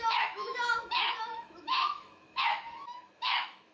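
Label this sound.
dog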